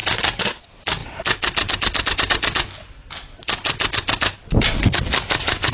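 Tokyo Marui M4 MK18 gas-blowback airsoft rifle firing full-auto: runs of sharp cracks at about a dozen a second, broken by short pauses about one second and two and a half seconds in.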